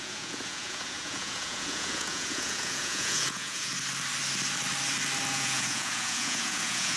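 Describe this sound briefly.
TOMIX N-gauge model trains, an Odakyu 4000 series and 50000 series VSE, running on cant track.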